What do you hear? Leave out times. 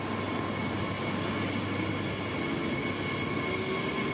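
A Regio 2N double-deck electric train (Z 57000) pulling away from the platform and gathering speed.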